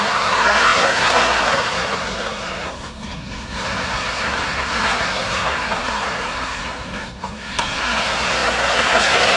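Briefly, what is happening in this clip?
Long-handled aluminium bull float sliding over freshly placed wet concrete, smoothing the new floor.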